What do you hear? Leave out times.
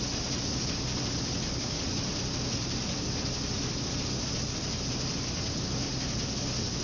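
Claas Matador Standard combine harvester running steadily while cutting and threshing triticale, heard up close from its open driver's platform. The sound is a loud, constant engine hum with a steady hiss over it, unchanging throughout.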